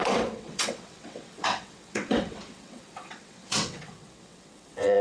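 A series of sharp clicks and knocks, about six, irregularly spaced, from hands working the lathe's plug, switches and chuck guard as it is readied to start. Near the end a steady sound with several fixed pitches comes in.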